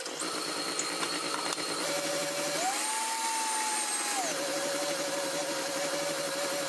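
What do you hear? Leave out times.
KitchenAid Classic Plus stand mixer running with its wire whisk, whipping heavy cream and sugar into whipped cream.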